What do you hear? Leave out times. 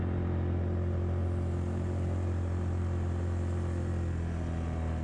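2007 Yamaha Kodiak ATV's single-cylinder engine running steadily under load while its front blade pushes snow.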